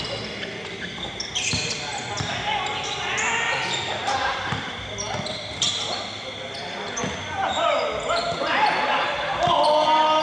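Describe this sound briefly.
Basketball bouncing on a hard court in repeated sharp thuds.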